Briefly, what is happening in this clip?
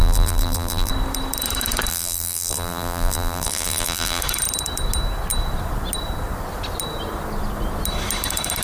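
Spinning reel being cranked on a slow steady retrieve: rapid fine clicking from the gears.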